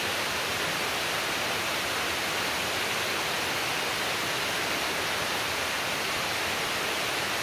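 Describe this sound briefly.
A small waterfall: water falling and splashing in a steady, even rush of noise.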